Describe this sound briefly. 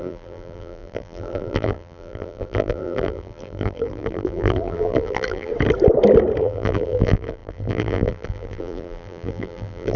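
Water heard through a submerged camera: muffled, uneven rushing and gurgling, with many sharp knocks and clicks and a faint steady tone underneath.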